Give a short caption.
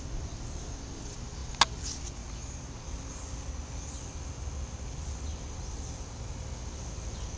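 Garden ambience: a steady high chirring of insects, over a low steady rumble.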